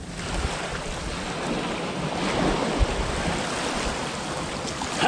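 Wind gusting over the microphone with the sea washing on the shore, growing louder about half a second in. Near the end a short, louder burst of sound cuts in.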